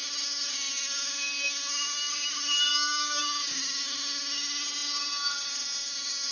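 Small high-speed rotary tool whirring with a faint steady whine as its spinning wheel brushes rust off a die-cast toy car body. The pitch dips briefly about halfway through as the wheel is pressed on.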